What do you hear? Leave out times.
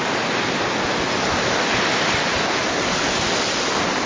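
Ocean surf washing steadily.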